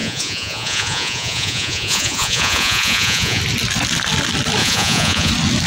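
Chickens pecking wet mash from a feed trough: faint, irregular clicks and crackles that pick up about two seconds in.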